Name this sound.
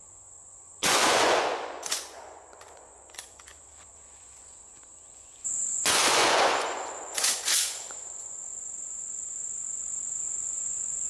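shotgun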